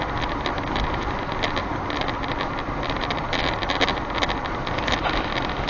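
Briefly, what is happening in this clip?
Dashcam audio from inside a moving car: steady road and engine noise.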